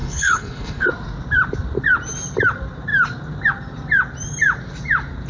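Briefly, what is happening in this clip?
Cuban pygmy-owl calling.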